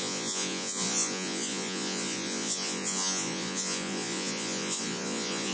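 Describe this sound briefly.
Chopped onions sizzling as they fry in oil in a karai, stirred with a spatula that now and then scrapes or taps against the pan.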